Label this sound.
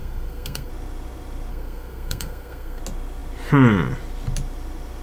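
computer keyboard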